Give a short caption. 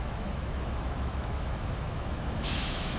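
Road traffic: a steady low rumble of engines and tyres.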